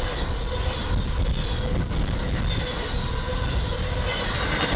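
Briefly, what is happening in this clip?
BNSF freight train rolling past, a loud steady rumble of wheels on rail with scattered clicks of wheels over rail joints.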